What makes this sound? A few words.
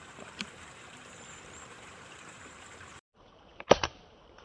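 air rifle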